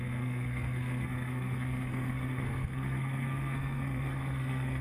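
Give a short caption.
Motorcycle engine running at a steady cruise, heard over constant wind rush.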